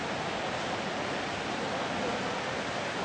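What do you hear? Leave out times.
Steady, even rushing din of a crowded train-show hall.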